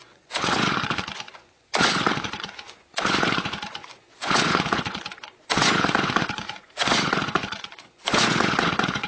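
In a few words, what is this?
chainsaw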